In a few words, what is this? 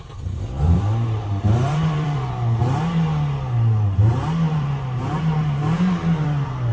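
car engine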